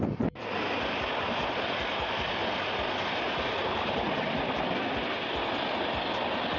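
Wind buffeting the microphone for under a second, then a sudden cut to the loud, steady rush and wheel clatter of an express train passing close by on the adjacent track, heard from the open door of a moving train.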